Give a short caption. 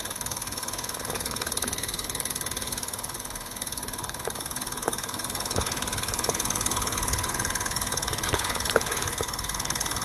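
8mm film projector running: its motor and film transport make a steady mechanical whir with several fixed tones.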